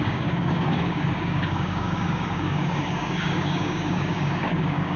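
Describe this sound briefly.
JCB 3DX backhoe loader's diesel engine running under load while the backhoe arm digs soil.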